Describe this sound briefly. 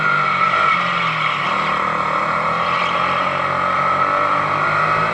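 Sodi RX250 rental go-kart engine running hard under race conditions, its pitch dropping and climbing again as it slows into corners and accelerates out.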